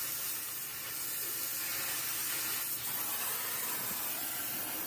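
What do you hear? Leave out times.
Oxy-fuel cutting torch hissing steadily as it cuts through a rusted steel exhaust pipe.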